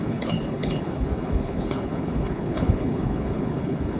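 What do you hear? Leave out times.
A small steel saucepan clinking and scraping as a thick homemade skin-bar mixture is worked out of it into a silicone soap mould.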